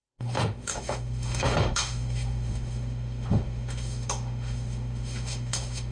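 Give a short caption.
Wire potato masher pressing boiled potatoes in a glass bowl.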